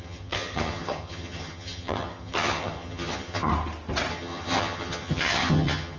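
White wire-mesh basket being handled and turned over: a string of short knocks and rattles, with rustling in between.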